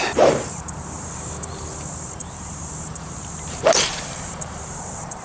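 5-wood striking a golf ball off the tee: one sharp crack about four seconds in, over steady insect chirping. A short knock comes about half a second in.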